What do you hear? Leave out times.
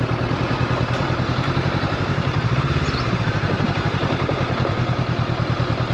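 Honda CB500X parallel-twin engine running under way, mixed with wind and road rush.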